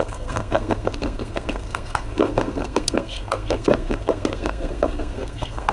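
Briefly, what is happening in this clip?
Brittle pieces of slate clay being bitten and chewed close to the microphone: dense runs of sharp crunches come in several bursts, with quieter chewing pauses between them.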